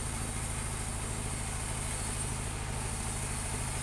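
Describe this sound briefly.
Engine of a mobile band sawmill running steadily.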